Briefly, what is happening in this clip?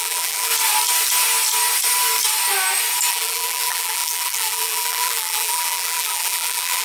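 Kitchen cooking sounds.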